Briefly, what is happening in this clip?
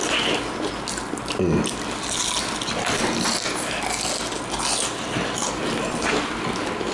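Close-miked eating: bites and chewing of crispy battered fish sandwiches and fries, heard as scattered short crunches and wet mouth clicks.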